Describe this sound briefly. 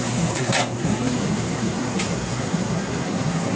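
Steady hum and rush of a commercial kitchen's gas range.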